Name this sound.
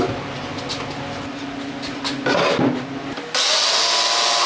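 nail gun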